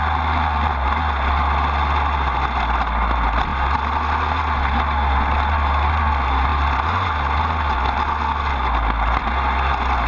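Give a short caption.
Dirt bike engine running under way, heard from a camera mounted low on the frame next to the drive chain; the loud sound carries on without a break.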